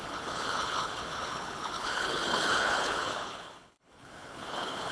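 Small waves washing over shoreline rocks, swelling about two seconds in. The sound cuts out briefly about four seconds in, then the surf resumes.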